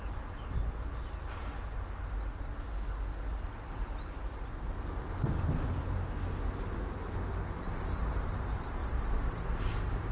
all the mornings of the ... - mar 2 2013 sat
Maribor, Slovenia